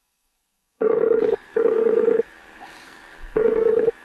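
Telephone ringing tone heard down the line while a call waits to be answered, coming in pairs of short rings with a pause between the pairs. The first second is silent.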